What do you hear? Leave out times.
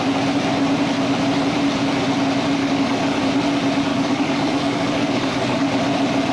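Turbocharged racing drag boat engine idling steadily in the pits.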